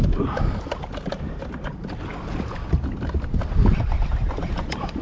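Wind buffeting the microphone and sea water slapping against a kayak's hull, with scattered small clicks and knocks throughout.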